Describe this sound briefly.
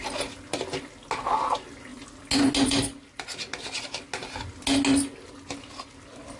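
Metal spoon stirring and scraping in a cooking pot, with a string of clicks and clinks as whisked yogurt is mixed into the chicken.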